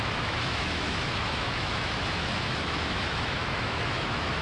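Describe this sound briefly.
Light aircraft in flight, heard as a steady, unbroken mix of engine and rushing air that is heaviest in the low range.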